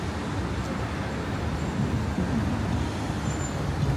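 Steady road traffic noise: a continuous wash of passing vehicles with a low rumble.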